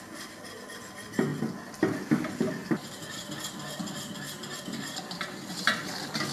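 Wire whisk stirring flour in a hot stainless steel pot, its metal tines scraping and knocking against the pot, with a few sharper knocks between one and three seconds in. A steady sizzle runs underneath as the flour toasts.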